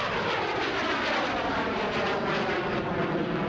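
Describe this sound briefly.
Jet noise from a Grumman F-14A Tomcat's twin Pratt & Whitney TF30 turbofans as the fighter flies past.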